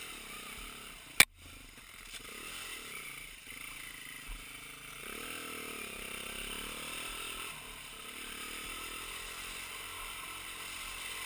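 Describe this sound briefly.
A BMW G450X's single-cylinder four-stroke engine on a dual-sport ride, its revs rising and falling again and again as the throttle is worked.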